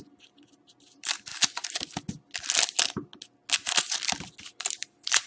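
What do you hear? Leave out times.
Scissors snipping open trading-card pack wrappers, with the wrappers crinkling and rustling as they are handled: a run of many short, sharp, irregular snips and crackles.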